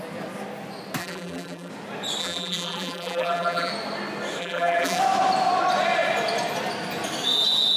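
Volleyball rally in a gymnasium: the ball is struck with a sharp smack about a second in and again about five seconds in, with players' and spectators' shouts echoing through the hall.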